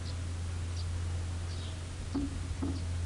alto, castello, silent village, church - hour bell
the silence of the village, some wind and birds, then the hour bell of the church, which is always repeated in this region after 5 min.
soundmap international: social ambiences/ listen to the people in & outdoor topographic field recordings
14 July 2009, 12:23